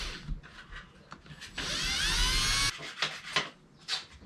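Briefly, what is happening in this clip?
Cordless drill boring out a hole in a resin-cast corn cob lure body, run in short bursts.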